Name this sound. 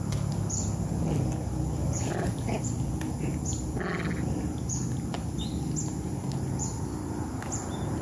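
vehicle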